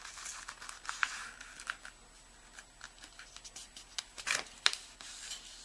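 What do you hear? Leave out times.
A sheet of paper being folded by hand on a tabletop: irregular rustling and scraping as the paper slides and its creases are pressed flat, with scattered sharp taps and clicks.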